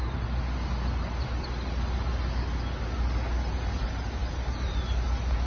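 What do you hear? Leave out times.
Steady low rumble of wind buffeting the microphone while moving along a paved path.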